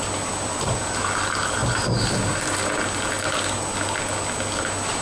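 Just-boiled water poured from a kettle over sliced onion in a cup: a faint, steady trickle of water, with a light knock about one and a half seconds in.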